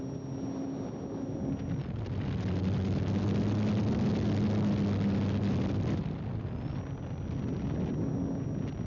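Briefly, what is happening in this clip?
Electric motor and propeller of a ParkZone T-28 model warbird in flight, heard from a wing-mounted camera. A steady whine changes pitch with the throttle under heavy wind rush on the microphone.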